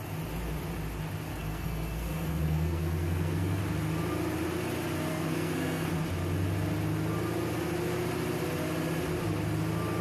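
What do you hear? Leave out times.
Supercharged Gen V Camaro SS 6.2-litre V8, with a custom cam, Magnuson TVS2300 supercharger and Kooks headers, running steadily on a chassis dyno.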